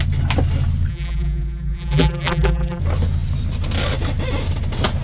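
Scattered light clicks and knocks of a phone and charging cables being handled on a wooden floor, over a steady low hum.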